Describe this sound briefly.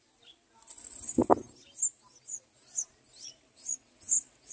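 Yellow-vented bulbul nestlings begging from the nest.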